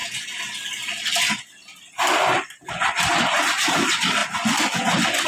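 Clothes being hand-washed in a plastic tub of water: irregular sloshing and squishing as they are worked by hand, with a short burst of noise about two seconds in.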